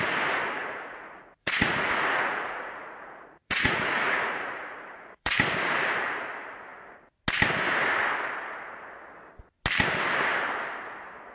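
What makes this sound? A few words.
gunshot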